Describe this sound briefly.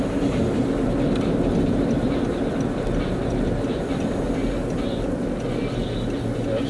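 Steady road and engine noise inside the cabin of a car driving along a city street.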